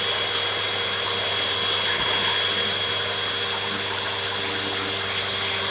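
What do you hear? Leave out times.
Hoover Rewind upright vacuum cleaner running steadily with a constant high whine as it is pushed over carpet to suck up pieces of soft black licorice.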